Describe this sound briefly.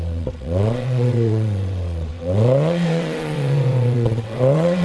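Toyota Vitz GR Sport's 1NZ-FE 1.5-litre four-cylinder engine free-revving at a standstill through an HKS Silent Hi-Power aftermarket muffler.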